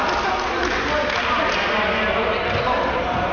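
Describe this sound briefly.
Indoor volleyball play in a reverberant sports hall.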